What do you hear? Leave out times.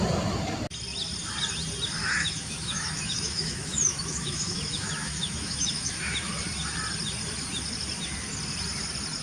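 Outdoor natural ambience of small birds chirping repeatedly over a steady high insect drone.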